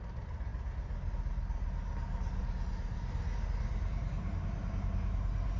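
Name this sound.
traffic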